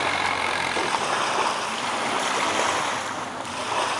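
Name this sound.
waves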